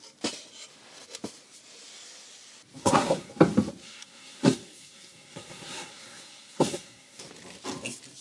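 A stack of paper book signatures being handled, squared up and set into a book press: about a dozen irregular knocks and thumps, the loudest a cluster about three and a half seconds in.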